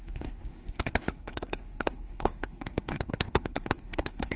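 Fingernails tapping and clicking on a plastic cup of sweets held close to the microphone: a fast, irregular run of sharp clicks.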